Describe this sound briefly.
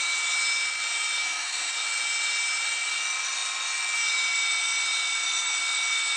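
Parkside wood lathe running with a steady electric-motor whine while sandpaper rubs against the spinning wooden workpiece with a hiss. The sanding smooths a surface that the turning tools left rough.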